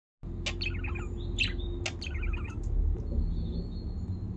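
Pet budgerigars chirping: a few quick clusters of short chirps in the first half, then fainter, sparser chirps.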